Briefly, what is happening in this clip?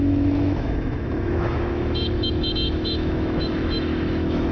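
A 2003 Yamaha XT225's air-cooled single-cylinder four-stroke engine running while the bike is ridden.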